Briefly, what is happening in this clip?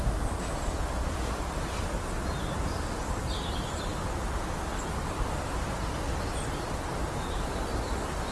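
Outdoor garden ambience.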